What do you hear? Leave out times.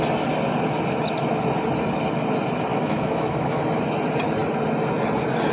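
Truck-mounted hydraulic borewell pipe-lifting rig running steadily: engine and hydraulic pump under load.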